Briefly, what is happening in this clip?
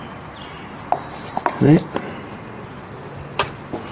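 A few sharp clicks and light taps of a tube of bearing lube and small parts being handled against a crankshaft journal in an engine block.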